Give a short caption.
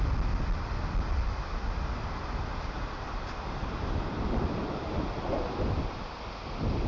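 Wind buffeting a GoPro's microphone: a loud, gusting low rumble that rises and falls throughout.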